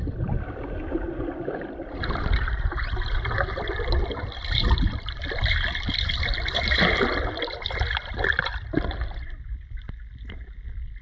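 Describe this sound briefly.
Muffled water sloshing and rumbling as heard by an action camera held underwater. It comes in long surges.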